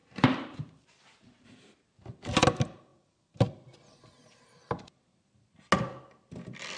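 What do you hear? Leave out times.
Cabinet-building work sounds.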